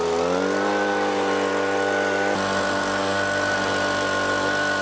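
Handheld two-stroke petrol leaf blower running, revving up about half a second in and then held steady at high speed while blowing dust out of a shed.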